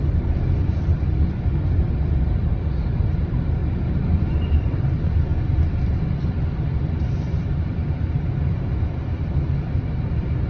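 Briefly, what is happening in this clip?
Steady low rumble of a moving road vehicle: engine and tyre noise.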